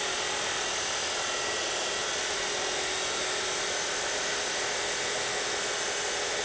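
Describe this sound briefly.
Osaka 2300 W abrasive cut-off saw grinding steadily through thick 4–5 mm steel under heavy feed pressure, the disc running loud and continuous.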